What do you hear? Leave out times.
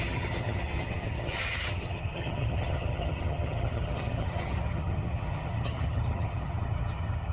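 Commuter train of bilevel coaches rolling by.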